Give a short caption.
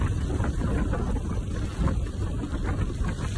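Steady wind buffeting on the microphone of a moving motorbike, with road and engine rumble underneath.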